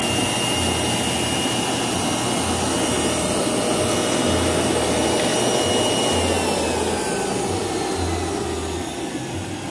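Electric centrifugal juicer motor running steadily under load as carrots, cranberries and blueberries are pushed through its feed chute, with a whining tone over the noise. Near the end the whine sinks slightly in pitch and the sound gets a little quieter.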